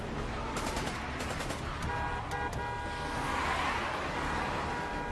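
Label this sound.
gunfire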